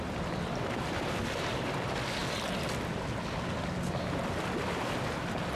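Wind on the microphone over river water lapping and washing across a flooded shoreline walkway, with a faint steady low hum underneath.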